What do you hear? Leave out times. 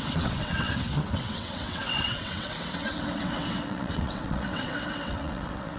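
MBTA Green Line light-rail train running along the tracks, its wheels squealing in several high tones that wander in pitch over the rumble of the wheels on the rails.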